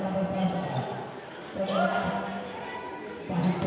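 Basketball bouncing on a hard court during play, several sharp bounces, with players and onlookers calling out over it.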